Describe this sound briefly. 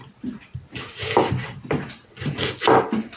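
Large chef's knife cutting a peeled onion on a wooden chopping board: slow, separate strokes, each ending in a knock of the blade on the wood.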